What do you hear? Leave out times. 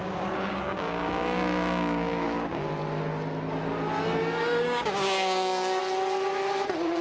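Endurance race cars accelerating hard past the trackside, one after another. Each engine climbs in pitch and drops back at each upshift as it works through the gears.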